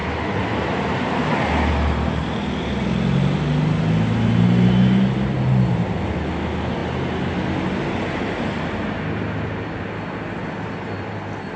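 A motor vehicle passing on a road: a steady traffic rumble that swells with a low engine hum to a peak about halfway through, then fades away.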